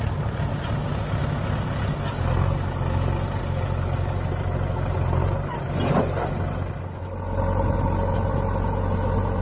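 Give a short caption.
Diesel engines of a Mahindra 585 DI four-cylinder tractor and a JCB backhoe loader running steadily, with a few knocks and clatter.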